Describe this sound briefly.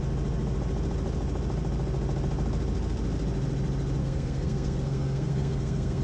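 Helicopter in flight, its engine and rotor running with a loud, steady drone.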